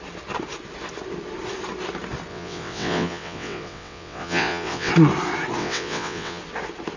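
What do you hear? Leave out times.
Scattered clicks, knocks and creaks of an exit sign's housing being handled and pried at, trying to separate a glued-on cover.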